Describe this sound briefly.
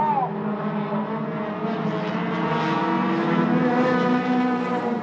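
Four-cylinder compact race cars running laps on a paved short oval. The engines rev up and down through the turns and swell louder several times as cars pass.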